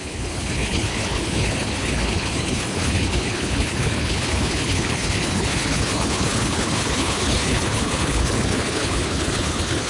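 Rushing water of a rocky stream tumbling over boulders: a steady rush that gets louder about half a second in.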